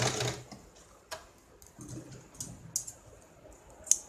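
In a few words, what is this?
sewing machine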